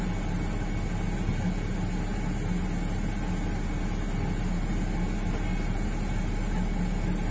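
Steady mechanical hum and fan-like whir of running equipment, with a constant low electrical hum and a faint steady high whine; no blasts or impacts are heard.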